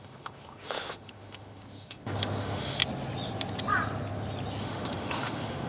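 A few soft clicks of eating with chopsticks, then about two seconds in a wood fire of split logs starts up, crackling and hissing steadily with sharp pops under a pot of ramen.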